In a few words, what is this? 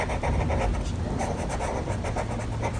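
pencil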